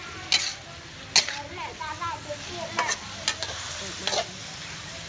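Metal spatula scraping and clanking against a steel wok as beef, cauliflower and carrots are tossed in a stir-fry, over a steady sizzle. There are about five sharp scrapes.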